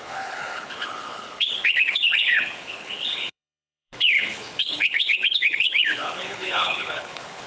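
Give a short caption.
Red-whiskered bulbul calling.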